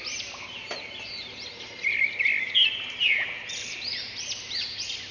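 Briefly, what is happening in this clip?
A bird calling in quick series of short rising chirps.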